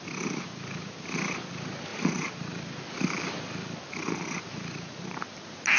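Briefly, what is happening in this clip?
Angora cat purring faintly.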